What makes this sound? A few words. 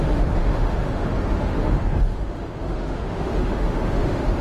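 car interior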